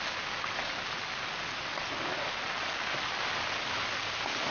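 Steady rain hissing onto floodwater, with a few short sharp taps about half a second, two seconds and four and a half seconds in.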